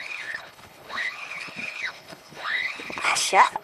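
A man's high-pitched wordless cries, three drawn-out calls, the middle one held steady for about a second and the last rising and wavering.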